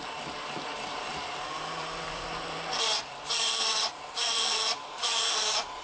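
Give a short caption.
Motorized plush toy duck running.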